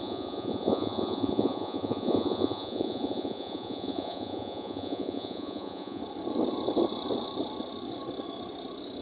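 Vehicle heard from on board while moving along a road: a continuous rough rumble of engine, road and wind noise that swells and eases, with a steady high-pitched tone above it.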